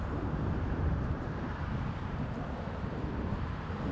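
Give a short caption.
Wind buffeting the camera's microphone: a steady, uneven low rumble over a wash of outdoor noise.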